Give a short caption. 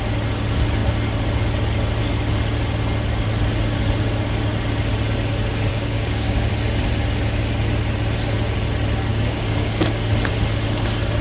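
Car engine idling with a steady low hum.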